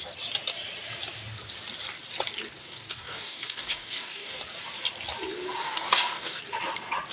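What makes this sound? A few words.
water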